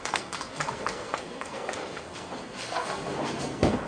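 Bowling alley din with scattered clacks and knocks from the lanes, then just before the end a heavy thud as a bowling ball is released onto the wooden lane and starts to roll.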